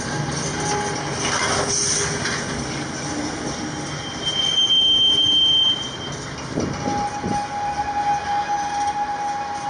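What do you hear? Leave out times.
Container freight train wagons rolling slowly past, a continuous rumble and clatter of wheels and couplings that swells and eases, with a few knocks.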